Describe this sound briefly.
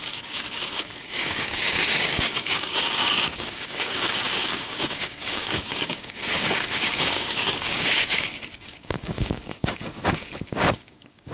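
A paper towel rustling and scraping as it wipes metal chips off the milling vise and table.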